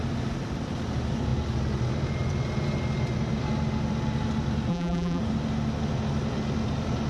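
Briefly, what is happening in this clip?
Tractor-driven Punni B2B thresher running steadily while threshing bundles of dry crop, together with the tractor's engine.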